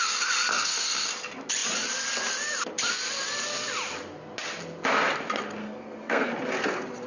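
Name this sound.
power tool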